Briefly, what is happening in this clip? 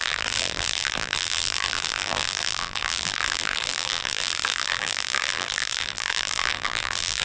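Aerosol spray can of primer being sprayed in many short, quick bursts, a broken hiss, dusting on a light textured coat.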